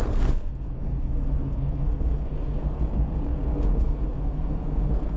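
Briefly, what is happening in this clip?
Car driving.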